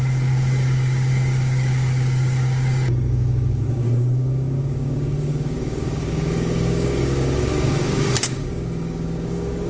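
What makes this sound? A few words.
truck engine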